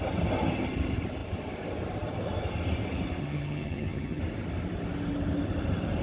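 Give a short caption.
Double-deck regional passenger coaches rolling past.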